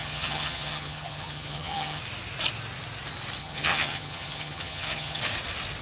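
Black plastic bin bag rustling and crinkling in irregular bursts as macaques tug at it and crawl about inside it, over a steady low hum. A brief high chirp comes about one and a half seconds in.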